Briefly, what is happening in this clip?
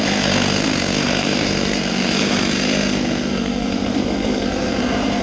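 Chainsaw engine revving up and dropping back several times.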